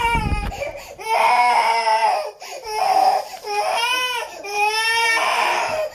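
A toddler crying hard in a run of long wails that bend up and down in pitch, a frustrated cry at being kept in when she wants to go out; it dies down near the end.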